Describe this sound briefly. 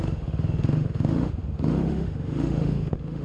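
Enduro motorcycle engine close to the rider, revving up and down in uneven throttle bursts on a steep rocky climb, with stones clattering and scraping under the bike.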